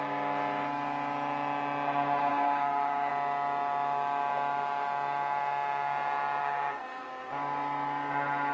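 Several ships' horns sounding together in one long, steady chord of overlapping tones, dipping briefly about six and a half seconds in and then resuming: the harbour's New Year salute.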